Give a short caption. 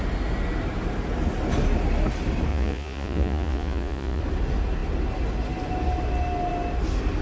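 Hong Kong double-decker tram running, heard from the upper deck: a steady low rumble of the car and its wheels on the rails.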